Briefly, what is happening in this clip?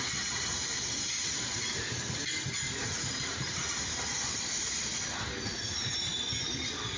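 Trenitalia Frecciargento electric high-speed train pulling slowly into a station platform, its wheels rumbling steadily on the rails.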